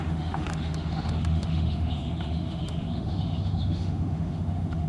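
A pickup truck's engine running at low speed a short way off, a steady low hum, with a few light clicks.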